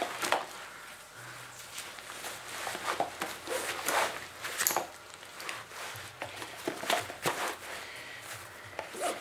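Nylon straps and fabric of a Vortex binocular chest harness rustling and scraping as it is pulled on over the head and settled on the chest, in irregular bursts.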